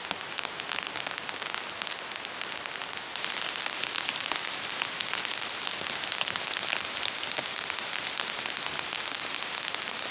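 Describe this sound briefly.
Steady rain falling in a conifer forest, many separate drops ticking on the foliage and ground.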